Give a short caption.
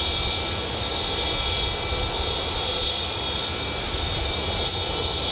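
ATR twin-turboprop airliner landing.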